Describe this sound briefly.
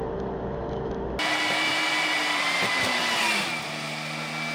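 Bus running, heard from inside.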